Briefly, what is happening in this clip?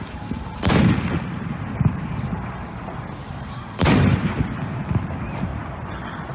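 Aerial firework shells going off: about seven sharp booms at uneven spacing, two of them in quick pairs, each trailing off in a rumbling echo.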